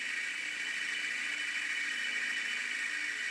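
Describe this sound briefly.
Cordless drill boring through a steel mounting bracket, running continuously at full speed under load, with a steady high-pitched squeal from the bit cutting metal.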